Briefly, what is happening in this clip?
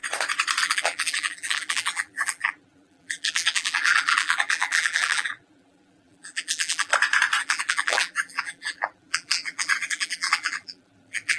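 A metal-tipped tool scraping and crushing pressed eyeshadow in a plastic palette.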